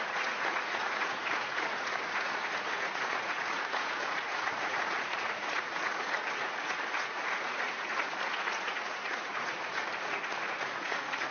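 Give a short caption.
Concert-hall audience applauding steadily, many hands clapping at once.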